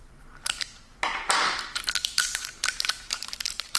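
Scissors snipping and stiff plastic wrapping being cut and pulled off a lipstick tube: a run of sharp clicks and crackles, with a denser crinkling rustle about one and a half seconds in.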